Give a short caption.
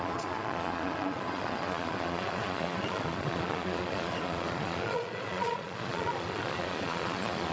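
Freight train passing close by, a long string of covered hopper cars rolling past. Steel wheels rumble and clack over the rails.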